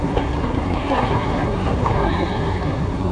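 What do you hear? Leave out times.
Steady wind and water noise over open bay water, with a couple of faint clicks.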